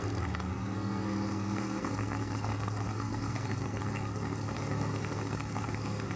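Diesel pickup drag truck and a Chevrolet Corvette running at the drag-strip starting line while staged, their engines holding steady tones. Right at the end, an engine note sweeps sharply upward as they launch.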